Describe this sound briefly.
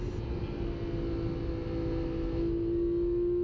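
Porsche 911 GT3 (991) with its naturally aspirated 3.8-litre flat-six, heard from inside the cabin. The engine pulls at a steady engine speed.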